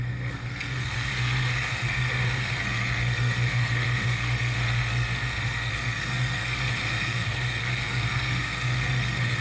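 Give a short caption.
A turkey-fryer fire burning on and under a wooden porch.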